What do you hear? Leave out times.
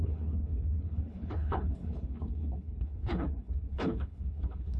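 Off-road vehicle driving over a rough gravel track: a steady low rumble with about a dozen irregular clunks and rattles from the body and suspension as it goes over the bumps.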